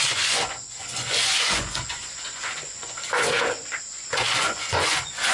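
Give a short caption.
A long-handled shovel scraping and scooping loose soil across a dirt floor in repeated strokes, with a few sharper knocks of the blade. Insects drone steadily in the background.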